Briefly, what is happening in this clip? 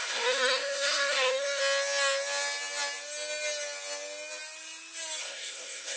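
Dremel rotary tool with a cut-off disc cutting into a plastic enclosure lid. Its motor whine dips and rises in pitch as the disc bites into the plastic and frees again.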